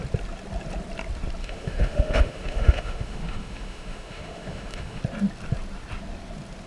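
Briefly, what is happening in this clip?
Muffled underwater water movement and bubbling, heard through an underwater camera housing, with irregular low thumps and a few sharp knocks as swim fins kick and churn the water near the surface.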